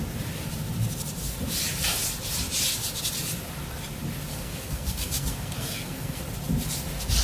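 Fingers rubbing and patting flour into raw chicken breast on a wooden cutting board, a faint dry brushing that comes in several bursts, the longest about one and a half seconds in and another near the end.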